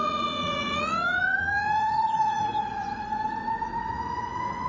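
Fire truck siren wailing in one long tone that dips slightly, rises about a second in, then climbs slowly again after a small sag, over a low rumble of street noise.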